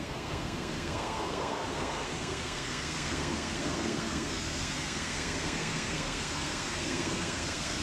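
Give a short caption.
Self-serve car-wash pressure-washer wand spraying a steady high-pressure jet of water onto a motorcycle, a continuous even hiss.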